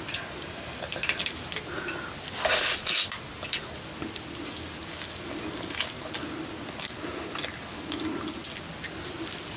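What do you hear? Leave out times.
Utensils clattering and clinking against a metal pan, a clay bowl and a metal plate as mutton ribs are served, with three louder clatters. Between them, small clicks and soft repeated chewing as a child eats rice and ribs by hand.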